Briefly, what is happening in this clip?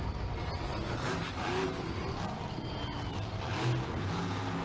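Monster truck's supercharged V8 engine running hard and revving as the truck drives the track.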